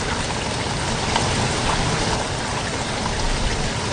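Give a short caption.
Mountain stream rushing and splashing over rocks in small cascades: a steady, even rush of water.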